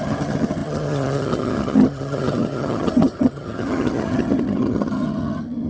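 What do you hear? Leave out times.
Dirt bike engine under way, its pitch climbing as the rider accelerates and dropping briefly at each gear change.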